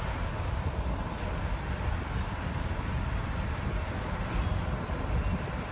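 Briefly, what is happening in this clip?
Steady road and wind noise of a vehicle travelling at highway speed, with wind buffeting the microphone in a low, unbroken rumble.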